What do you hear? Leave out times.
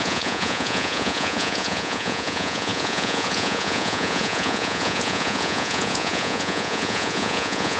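Heavy rain falling steadily: an even hiss with scattered drops ticking close by.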